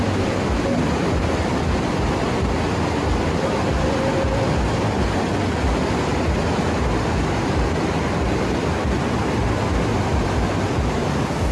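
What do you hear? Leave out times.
Rushing white water of the Aare river pouring through a narrow rock gorge.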